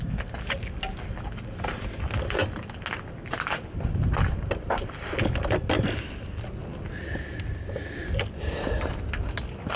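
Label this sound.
handling noise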